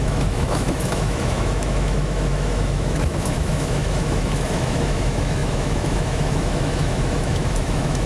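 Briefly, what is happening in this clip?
Steady car cabin noise from inside a car driving on a snow-covered road: a constant low engine and tyre drone, with a few light rattles.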